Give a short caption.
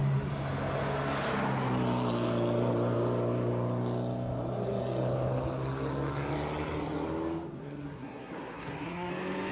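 Mitsubishi Lancer Evo X hill-climb race cars at full throttle, their turbocharged four-cylinder engines revving up and dropping back through gear changes as they pass. Several passes follow one another, each starting abruptly.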